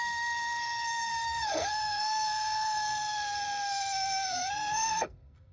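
Right-angle drill running at high speed, a steady whine that sags sharply for a moment about two seconds in as the bit bites, while it drills out the old stripped threads of an exhaust manifold bolt hole in an aluminium cylinder head. The whine stops about five seconds in.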